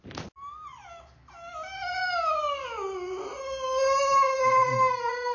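A French bulldog howling: one long howl that slides down in pitch over its first couple of seconds, then holds steady.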